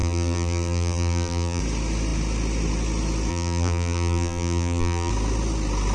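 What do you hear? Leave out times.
JCB backhoe loader's diesel engine running steadily while the backhoe digs and loads soil.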